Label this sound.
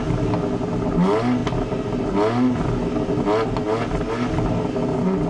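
car engine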